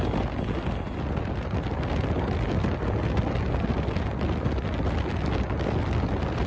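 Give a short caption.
Heavy wind buffeting the microphone of a sport motorcycle moving at speed, with road and engine noise blended underneath.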